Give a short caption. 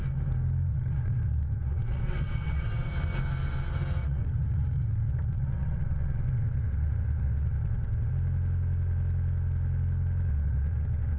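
A motor vehicle's engine running: a loud, steady low drone, with engine tones above it that drift gently up and down in pitch.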